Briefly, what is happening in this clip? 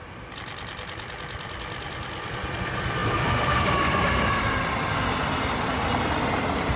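An EF210 electric locomotive hauling Koki 100 container flatcars passes at speed.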